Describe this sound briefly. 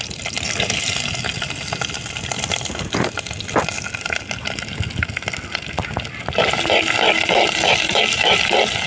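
Garlic cloves sizzling as they fry in hot oil in a clay pot, with a steel ladle scraping and stirring them against the pot in two spells of quick strokes.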